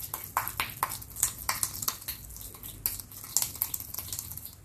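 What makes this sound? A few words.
hands patting meat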